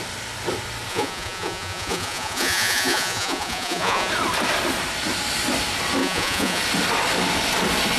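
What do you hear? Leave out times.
Clover Valley Lumber Co. No. 4 steam locomotive working a freight train.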